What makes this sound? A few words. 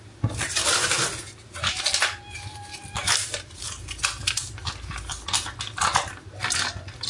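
cat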